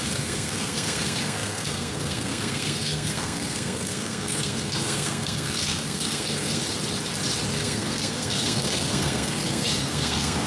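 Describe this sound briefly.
Salmon steak frying in oil in a cast-iron skillet: a steady sizzle full of small crackling spatters.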